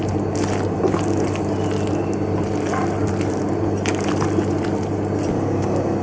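Spatula stirring shredded chicken into mayonnaise in a glass bowl: soft wet squishing with scattered light scrapes and taps against the glass, over a steady low hum.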